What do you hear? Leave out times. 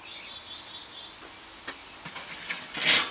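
Masterbuilt electric smoker being opened.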